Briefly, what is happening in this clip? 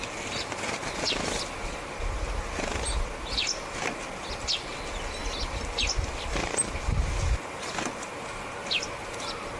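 Japanese tits flying to and from a seed feeder close by.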